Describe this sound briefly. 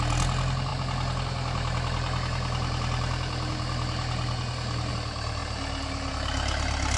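Diesel farm tractor engine running steadily at low speed while hauling a trolley heavily loaded with firewood logs.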